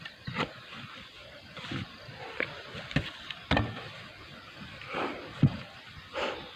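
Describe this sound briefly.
Digging tool striking and scraping into packed clay soil at the bottom of a deep hole.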